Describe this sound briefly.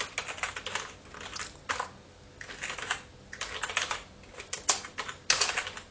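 Typing on a computer keyboard in quick runs of keystrokes broken by short pauses.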